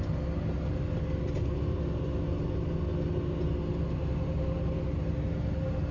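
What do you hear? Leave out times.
Combine harvester and farm machinery engines running.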